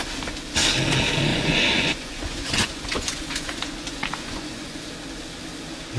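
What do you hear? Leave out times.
A swarm of German wasps (Vespula germanica) buzzing steadily around a disturbed nest, with a few brief rustles and knocks breaking in.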